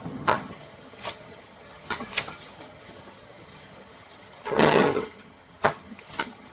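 A few scattered short knocks and clicks, like wood or household objects being handled, with a louder clatter about four and a half seconds in.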